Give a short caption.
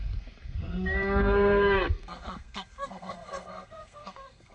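Domestic geese honking as they walk.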